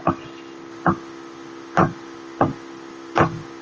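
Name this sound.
stylus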